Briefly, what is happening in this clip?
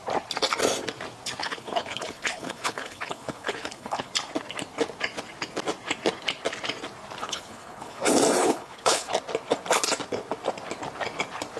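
Close-miked slurping and wet chewing of sauce-coated Xinjiang-style fried rice noodles. There are a few longer, louder slurps.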